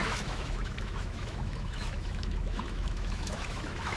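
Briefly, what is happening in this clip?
Small fishing boat's engine running steadily, with wind and water noise over it and a few scattered knocks.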